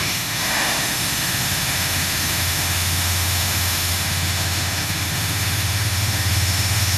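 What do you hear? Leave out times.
Sandblasting nozzle firing abrasive grit against a steel ship hull: a loud, steady hiss.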